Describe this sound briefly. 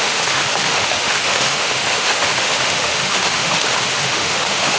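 Steady rain falling on the surrounding leaves, a continuous patter made of countless small drop hits.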